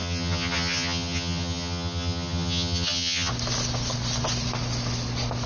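Glossy paper flyer being handled and turned over: light rustles and crinkles, with a sharper crackle about halfway through, over a faint steady hum.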